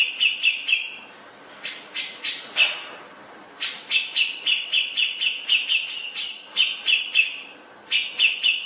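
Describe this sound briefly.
Green leafbird (cucak ijo) singing long runs of rapid, fast-repeated chattering notes with higher whistled notes breaking in now and then. The runs are separated by short pauses.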